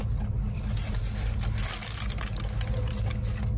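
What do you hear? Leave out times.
Steady low rumble of a car's engine idling, heard inside the cabin.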